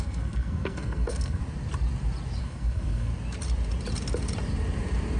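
Light, irregular clinks and taps of cooking utensils, some with a short ring and the sharpest about a second in, over a steady low rumble of street traffic.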